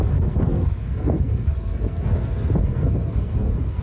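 Wind buffeting the microphone: a steady low rumble broken by a few short crackles.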